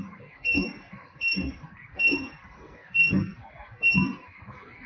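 HighTex 71008R bar tacking machine's control panel beeping at each press of the forward key, each short beep joined by a brief low motor sound as the clamp frame steps forward one stitch. About six presses, a little under a second apart.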